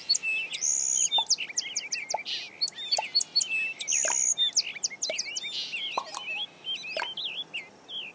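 Songbirds chirping and singing in a busy chorus: many short, quick rising and falling calls overlapping one another, over a steady faint hiss.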